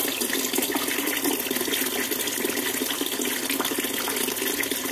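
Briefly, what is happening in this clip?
Steady rush of running, splashing water.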